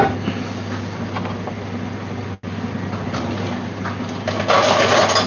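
Brief clatter of cutlery and dishes, lasting under a second near the end, over a steady low hum.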